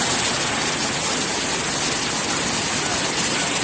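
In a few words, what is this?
rain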